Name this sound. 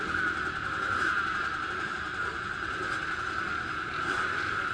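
motorcycle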